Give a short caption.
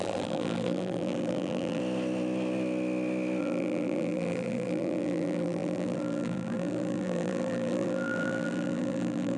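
M-Sport Ford Fiesta RS WRC's turbocharged 1.6-litre four-cylinder engine being blipped.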